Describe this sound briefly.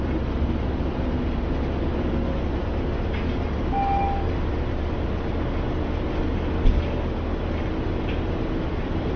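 Front-mounted engine of a Yangtze River Jingcheng city bus running steadily, heard from inside the bus, with a low rumble.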